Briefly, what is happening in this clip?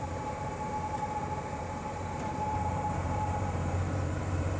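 Foremost Barber DR-12 dual-rotary drill rig running steadily: the loud, even noise of its diesel deck engine and air compressor, with a constant low hum.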